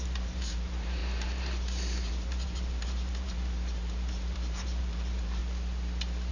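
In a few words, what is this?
writing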